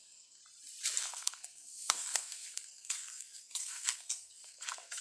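Dry leaves and twigs crunching and rustling in irregular bursts from about a second in, with a few sharp snaps among them.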